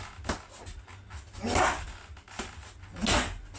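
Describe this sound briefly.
Blows landing in hand-to-hand combat training.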